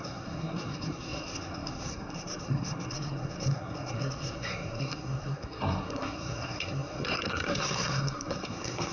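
Marker pen scratching on paper as a box is drawn and words are written, then a sharp click as the pen is capped about five and a half seconds in. Paper rustling and crinkling follows as the folded sheet is picked up and handled, loudest about seven and a half seconds in.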